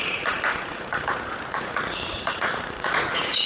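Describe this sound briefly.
Table tennis ball clicking off paddles and bouncing on the table during a rally, with scattered single bounces of the ball between points.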